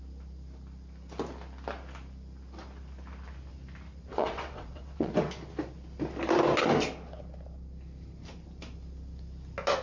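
Scattered knocks and clatters in a small room: two light ones early, a few more from about four seconds in, the loudest cluster about six to seven seconds in, and a last sharp knock near the end.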